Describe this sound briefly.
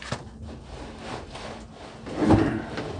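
Fibreglass tank being worked free of its fibreglass mould by hand: a string of sharp cracks, creaks and knocks as the part releases from the mould surface.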